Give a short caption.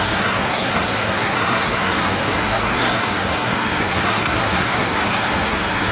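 Steady rushing noise, even from low to high pitch.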